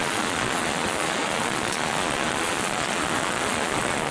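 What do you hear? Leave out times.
A mountain stream rushing and splashing over rocks, a steady, unbroken rush of water.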